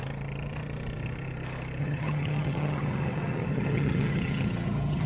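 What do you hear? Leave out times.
Suzuki LT-Z400 quad's single-cylinder four-stroke engine revving up and down as it is ridden around on loose dirt.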